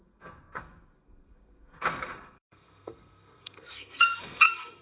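A pitbull whining in short, high-pitched, wavering cries near the end. About halfway through there is a brief noisy scrape like a door sliding.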